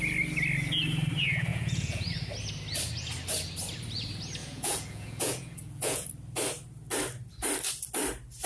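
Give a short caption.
Small birds chirping and twittering in short gliding calls.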